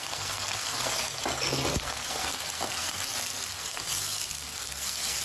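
Soy sauce sizzling as it hits hot sesame oil in a pan of frying diced onion and garlic, a steady crackling hiss while a spoon stirs it through.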